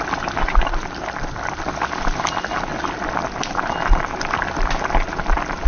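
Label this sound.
boiling milk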